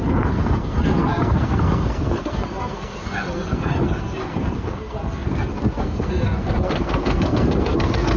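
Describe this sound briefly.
A fishing boat's engine running under way, with rushing water and wind.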